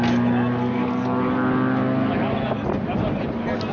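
A steady engine drone holding one pitch, fading out about three seconds in, with background voices.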